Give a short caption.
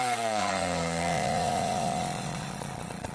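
Stihl 070 two-stroke chainsaw ripping a log lengthwise.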